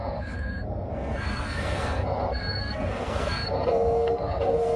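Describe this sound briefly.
Reverse-warning beeper from an Amewi G485E RC wheel loader's sound module as it backs up.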